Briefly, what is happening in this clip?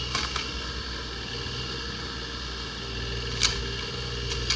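Bobcat E35 mini excavator's diesel engine running steadily as the bucket digs and tears at a fallen pine's roots.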